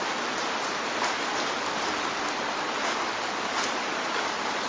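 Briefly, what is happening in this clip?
Steady rain falling: an even hiss with many scattered sharp drop ticks.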